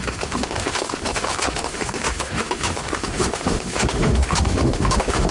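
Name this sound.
horse hooves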